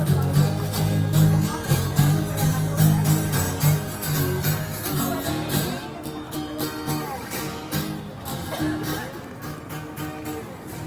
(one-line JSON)
{"title": "St. Mary's Butts, Reading, UK - Busker and bell", "date": "2011-05-21 15:59:00", "description": "This is the sound of a busker playing slide guitar with a cigarette lighter used as a sort of slide. You can also hear the bell of St. Mary's Church letting us know it's 4pm. Recorded with Naiant X-X omni directional microphones.", "latitude": "51.45", "longitude": "-0.97", "altitude": "48", "timezone": "Europe/London"}